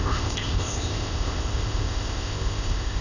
Wuhle, Ahrensfelde, Deutschland - residential area, pond ambience
the river Wuhle near its source in Ahrensfelde, just beyond the city border of Berlin. The river is almost invisible here, no flow, just a few wet areas and ponds.
(SD702, DPA4060)
Ahrensfelde, Germany, 23 May, 15:45